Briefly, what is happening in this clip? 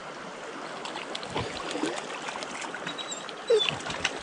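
Shallow creek water running steadily.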